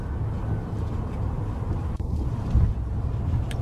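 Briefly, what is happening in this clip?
Steady low rumble of a car's cabin while driving, with road and engine noise.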